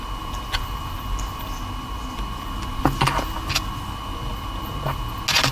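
Small hand tools being handled on a workbench: a few light clicks and taps, then a louder short clatter about five and a half seconds in, over a faint steady high whine.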